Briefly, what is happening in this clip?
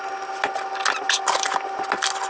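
Bread dough being scraped out of a metal mixing bowl with a spatula.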